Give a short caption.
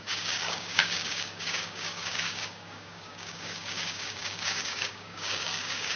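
A thin plastic bag crinkling and rustling as hands press minced chicken burger mixture into a bag-lined lid to shape a patty, with a couple of sharp ticks, over a faint steady hum.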